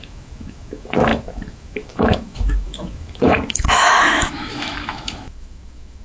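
A person gulping a drink from a glass carafe, four swallows about a second apart, followed by a long breath out. The sound then drops suddenly to a faint steady hum.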